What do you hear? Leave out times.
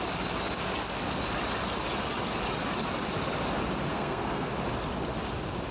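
Sea water washing against a rock breakwater, a steady rushing noise with wind on the microphone.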